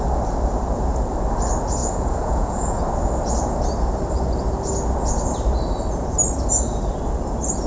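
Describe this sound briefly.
Natural outdoor ambience: many short, high, irregular chirps from small birds and insects in trees and scrub, a few of them louder, over a steady low rumble.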